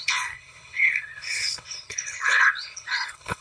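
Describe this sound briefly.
Crows cawing several times in short harsh calls.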